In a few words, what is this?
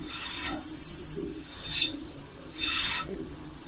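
blade stropping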